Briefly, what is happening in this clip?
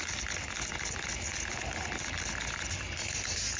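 Wooden stir stick scraping and clicking against the sides of a small mixing cup as pigmented epoxy resin is stirred, in many small irregular scrapes and ticks.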